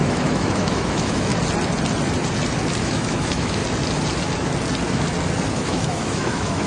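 Steady rain falling: an even, unbroken wash of noise made of many fine drop ticks, at a constant level.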